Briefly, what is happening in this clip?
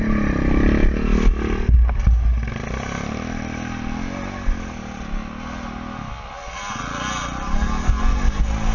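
Dirt bike engine revving in rising and falling swells as it climbs a steep woodland trail.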